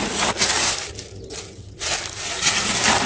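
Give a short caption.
Thin plastic garbage bag crinkling and rustling as it is grabbed and pulled out, in two bouts with a short pause between.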